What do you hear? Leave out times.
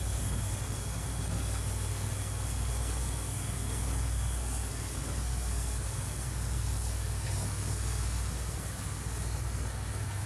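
Japanese Class C58 steam locomotive C58 239 pulling slowly away from a station. It makes a steady low rumble with hiss.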